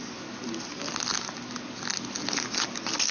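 Small clear plastic baggies crinkling as they are handled. Quiet at first, then scattered light crackles from about half a second in, growing busier toward the end.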